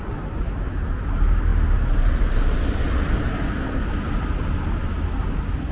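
Road traffic rumble with a vehicle going past, swelling about one and a half seconds in and easing off again.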